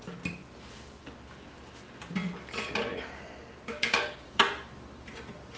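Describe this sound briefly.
Rusty steel oil pan of a Subaru EJ255 engine being worked loose by hand and lifted off the block. Several sharp metal clanks and knocks, with scraping in between.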